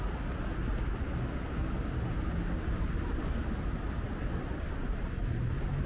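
City street ambience: a steady rumble of traffic with indistinct voices of passers-by. A vehicle's low engine sound grows louder near the end.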